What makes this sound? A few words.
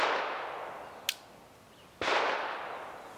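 pistol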